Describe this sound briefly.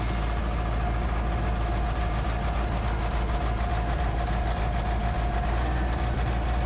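MTZ tractor's diesel engine running steadily, heard from inside the cab: a loud, even drone with a steady whine over it.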